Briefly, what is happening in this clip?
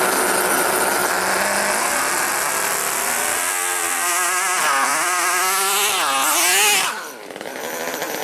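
Small model glow-fuel engines of RC pulling tractors running flat out, a high-pitched buzzing note whose pitch wavers up and down as the load changes during the pulls.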